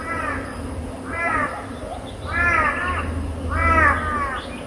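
A bird calling over and over: about five short calls that rise and then fall, a little over a second apart, growing louder toward the end.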